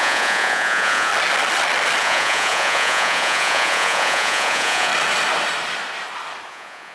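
Amtrak passenger train of stainless steel Amfleet coaches passing through the station at speed: a loud rush of wheels on rail and moving air that builds as it arrives, holds steady, then fades about five and a half seconds in as the train recedes.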